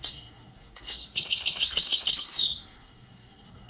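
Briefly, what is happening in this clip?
European goldfinch singing.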